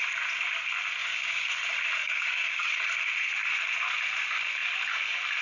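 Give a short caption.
Chicken wings deep-frying in hot oil in a small pan.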